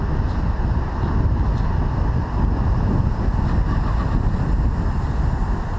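Low rumble of a car driving slowly, mixed with wind buffeting on the microphone of a car-mounted GoPro Hero 3.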